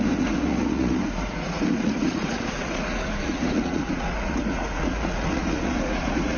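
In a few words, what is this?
tractor engine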